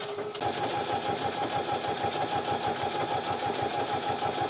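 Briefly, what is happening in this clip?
Computerised sewing machine running a blanket stitch along the edge of a quilted placemat's binding, a rhythmic run of stitches.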